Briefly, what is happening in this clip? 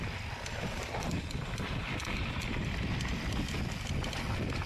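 Wind rushing over the microphone as a mountain bike descends a dirt trail, its chain and frame rattling with many small knocks over the bumps.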